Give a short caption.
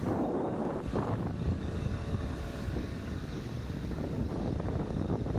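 Wind buffeting the phone's microphone on a moving moped, with the moped's small engine running underneath.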